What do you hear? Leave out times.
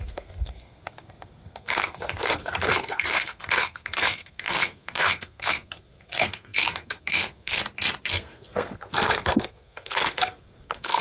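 Carpenter's pencil scratching on a rough concrete block wall in runs of quick back-and-forth strokes, marking out the outline of an electrical box, with a couple of short pauses.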